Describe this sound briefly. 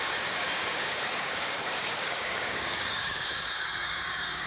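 Brinkmann Estrich Boy 450 screed pump running: a steady engine drone under a strong hiss.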